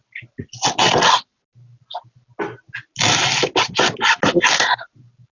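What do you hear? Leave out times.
Rustling and knocking of a plastic salad spinner basket and freshly spun lettuce being handled and tipped into a wooden salad bowl, in several short bursts.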